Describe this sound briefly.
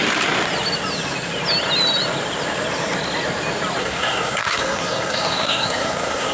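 African wild dogs feeding on an impala carcass.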